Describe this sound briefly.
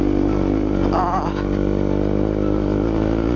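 Motorcycle engine running steadily as the bike rides along a rough dirt road.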